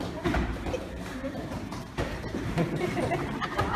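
Taekwondo sparring: a few sharp thuds from kicks striking padded chest protectors and feet landing on foam mats, the strongest about half a second and two seconds in, over indistinct voices.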